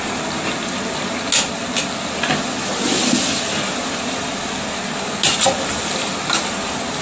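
A long metal ladle stirring a thick mutton-and-potato curry in a large aluminium pot, knocking and scraping against the pot sides a handful of times, over a steady hiss.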